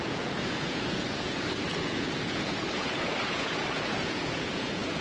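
Floodwater rushing through a spillway: a steady wash of fast, turbulent current over the rocks.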